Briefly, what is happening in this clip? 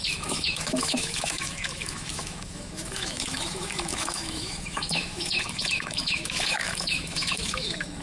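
Hands and a steel bowl squelching and sloshing through thick, watery mud, with irregular wet slaps and splashes.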